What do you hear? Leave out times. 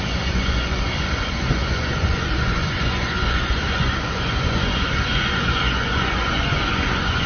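Hudswell Clarke saddle-tank steam locomotive rolling slowly into the station with its train of carriages: a steady hiss over a low rumble of wheels on the rails.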